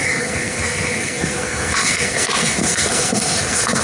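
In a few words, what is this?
footsteps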